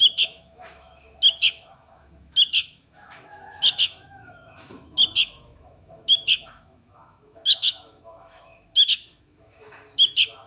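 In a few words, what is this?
bulbul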